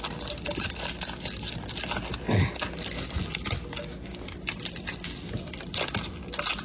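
Foil wrapper of a Pokémon booster pack crinkling and tearing as it is worked open by hand, with many small crackles.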